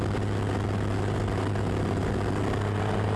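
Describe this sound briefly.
Mercedes-Benz MB trac 1400 turbo tractor's turbocharged diesel engine running steadily as the tractor drives along the road, heard close to the exhaust stack.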